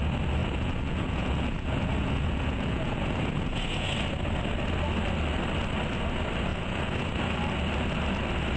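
NovaBUS RTS city bus heard from inside while riding: steady, loud engine and road noise with a strong low drone. A brief higher-pitched sound comes in about four seconds in.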